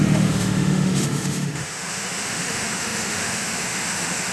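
An engine running steadily for about the first two seconds, cut off abruptly and replaced by the steady rush of flowing stream water.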